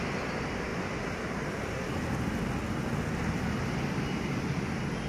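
Steady road traffic: the engines and tyres of passing vehicles make a constant low rumble and hiss.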